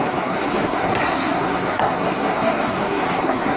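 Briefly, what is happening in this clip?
Chalk writing on a blackboard over a steady background hiss.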